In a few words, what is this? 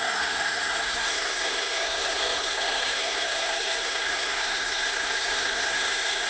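tube facing tool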